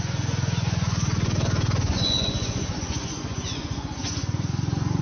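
An engine running with a low, fast, even pulse, swelling to its loudest about one and a half seconds in and then dropping off suddenly to a steadier, lower running sound.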